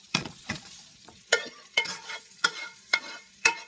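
Metal spoon stirring and knocking against a nonstick frying pan, about seven sharp clinks with a brief ring, over a faint sizzle of butter, onion and garlic sautéing.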